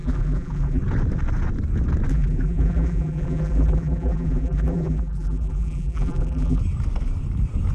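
Wind buffeting an action camera's microphone as a mountain bike rides fast down a dirt forest trail, its tyres rumbling over the ground, with scattered rattles and clicks from the bike.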